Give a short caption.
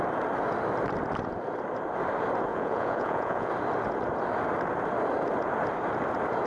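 Steady rushing of wind on a bicycle-mounted camera's microphone, mixed with tyre noise on the asphalt trail as the bike rolls along.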